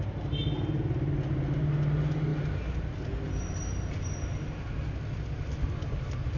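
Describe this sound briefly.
Steady low engine-like rumble of a motor vehicle running.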